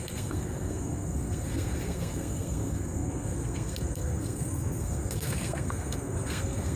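Water trickling and lapping against a small boat's hull as it moves slowly, over a steady low rumble, with a few faint clicks and knocks and a thin steady high tone.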